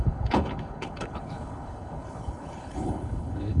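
Ford Focus hatchback tailgate being opened: a single sharp click of the latch release about half a second in, then the hatch lifting near the end.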